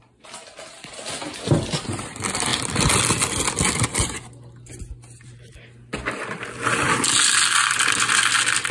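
Count Chocula cereal poured from its box into a bowl: a rattling patter of small dry pieces hitting the bowl, in a shorter spell about one and a half to three and a half seconds in and a longer, louder one over the last few seconds. A sharp knock comes about one and a half seconds in.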